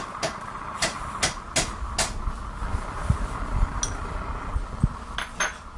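Irregular sharp taps and clicks, two or three a second, from hands working at a metal baking sheet of cookies, over a steady hiss. The sound cuts out abruptly near the end.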